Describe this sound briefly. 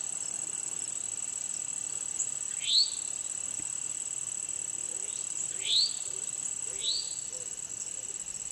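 Insects keep up a steady high drone.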